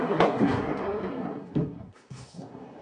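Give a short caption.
Wooden drawers on drawer slides being pulled open and pushed shut over and over, about twenty rumbling slides in a row.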